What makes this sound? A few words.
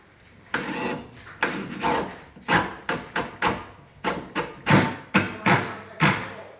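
power driver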